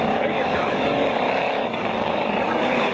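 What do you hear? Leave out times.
A 1985 Chevy pickup's 350 V8 engine revving hard under racing throttle, its pitch climbing and falling again and again as the driver gets on and off the throttle.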